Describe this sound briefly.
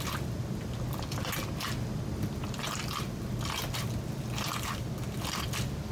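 Hands squeezing and kneading wet, glossy glitter slime.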